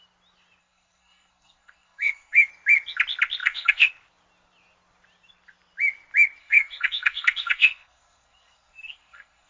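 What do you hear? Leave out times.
High bird-like chirping.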